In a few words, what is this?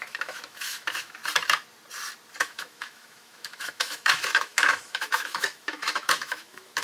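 puzzle pieces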